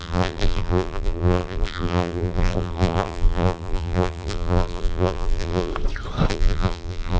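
Compacted shaved ice crunching as it is chewed, close to the microphone: a rapid, irregular run of crisp crunches, several a second.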